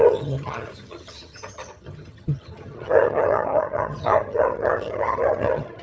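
A dog barking: a couple of short barks at the start, then a fast run of many barks from about two and a half seconds in until near the end.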